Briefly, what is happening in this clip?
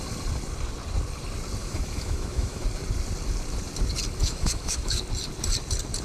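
Gloved hands scooping and squeezing wet leaves and debris off a metal street drain grate in shallow water.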